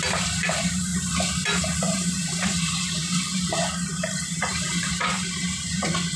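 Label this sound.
frying pan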